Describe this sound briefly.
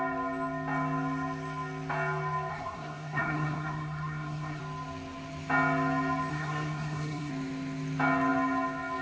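Church bells of the Duomo di San Giorgio tolling a death knell.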